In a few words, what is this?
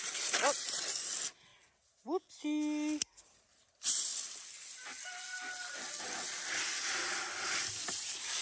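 hose spray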